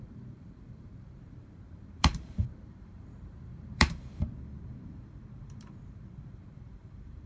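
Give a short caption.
Computer mouse clicks.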